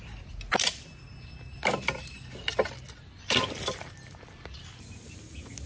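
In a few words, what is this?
machete chopping wood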